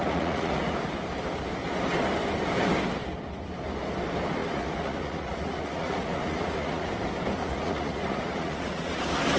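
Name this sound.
rain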